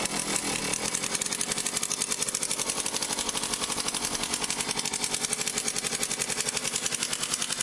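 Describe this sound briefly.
Yamaha Tri-Zinger's small two-stroke single-cylinder engine idling steadily with a rapid, even beat, still a little cold after a cold start.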